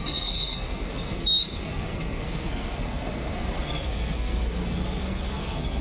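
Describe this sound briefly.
Indian Railways passenger train of ICF coaches passing: a steady rumble of coach wheels on the rails.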